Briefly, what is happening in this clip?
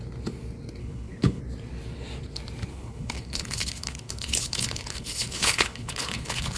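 Foil wrapper of a trading-card booster pack being torn open and crinkled.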